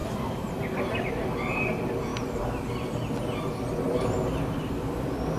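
Steady low rumble of a Boeing 737-200's Pratt & Whitney JT8D jet engines passing overhead. Birds chirp over it in short rising-and-falling calls.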